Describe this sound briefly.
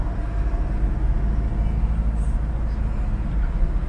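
Steady low rumble of a moving vehicle: engine and road noise heard from on board an open-topped vehicle.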